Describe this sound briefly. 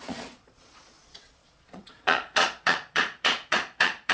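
Wooden mallet tapping a glued walnut leg down into its slot to seat it fully in the stool's bracket.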